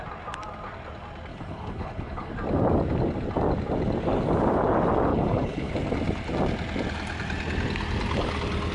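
A small Chevrolet Spark hatchback drives slowly up toward the microphone, its engine running with a steady low hum that sets in as it pulls alongside. A louder stretch of rushing noise with irregular knocks comes about two and a half to five and a half seconds in.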